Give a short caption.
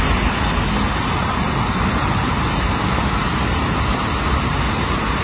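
Steady outdoor hiss of city traffic with an unsteady low rumble of wind on the microphone.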